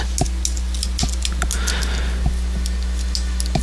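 Computer keyboard being typed on: irregular light key clicks, over a faint steady electrical hum.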